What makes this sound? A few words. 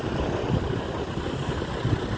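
tractor engine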